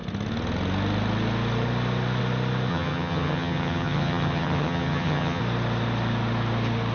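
Honda walk-behind mower's four-stroke engine catching on the pull-start and spinning up over about a second, then running steadily at speed. It starts readily on its newly fitted manual choke.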